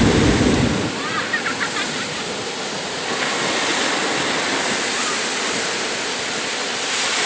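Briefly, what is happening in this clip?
Ocean surf breaking on a sandy beach.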